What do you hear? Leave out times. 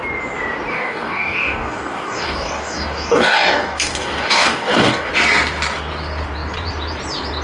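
Wrench work on the Suzuki SV1000's alternator rotor bolt as it is torqued up to 140 Nm.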